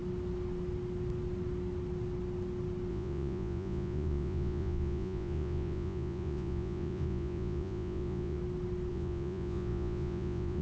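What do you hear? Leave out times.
A steady pure tone at one unchanging mid pitch over a low room rumble, with a few faint clicks and taps.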